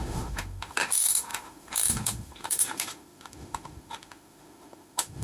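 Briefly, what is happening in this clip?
Short bursts of metallic clicks and clinks from a small hand tool backing out the steel bolts on the side cover of a Dualtron scooter's Minimotors hub motor. There are two clusters.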